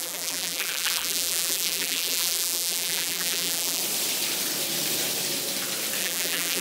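Water spraying steadily onto a wet rug during washing, an even hiss.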